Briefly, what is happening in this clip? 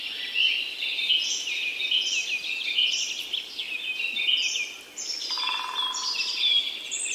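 Small birds chirping and calling all through, a dense, busy mix of short high chirps.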